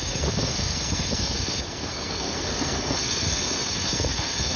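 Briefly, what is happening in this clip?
Passenger train running along the track, the carriage wheels squealing against the rail on a curve: thin, high steady squeal tones over the rumble of the wheels.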